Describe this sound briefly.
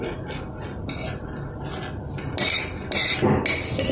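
Metal spoon and fork clinking and scraping against a plate of instant noodles.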